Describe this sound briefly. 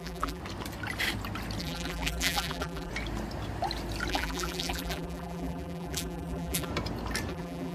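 Raw fish pieces being rinsed by hand in an enamel basin of water: splashing, with water dripping and trickling back into the basin.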